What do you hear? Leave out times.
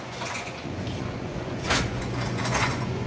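Shopping cart rolling across a store floor, its wheels and wire basket rattling steadily.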